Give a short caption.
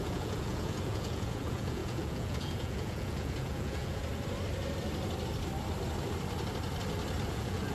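A column of KAAV tracked amphibious assault vehicles driving past, their heavy diesel engines giving a steady, loud low rumble.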